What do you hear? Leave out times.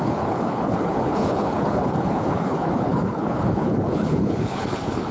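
Wind buffeting the microphone: a steady low rush that hides any quieter harbour sound.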